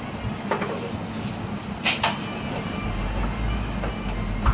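A spatula knocking and scraping in a metal frying pan on a gas range: a few sharp clinks, a quick pair about two seconds in, over a steady kitchen hum.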